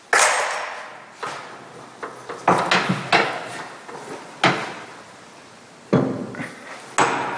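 Sharp metal-on-metal clanks and knocks, about eight spread unevenly over several seconds, each ringing briefly, as lathe tooling and a center drill in its chuck are handled and set up.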